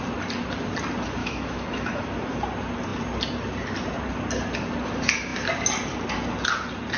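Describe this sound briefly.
Eating sounds: crispy fried food bitten and chewed.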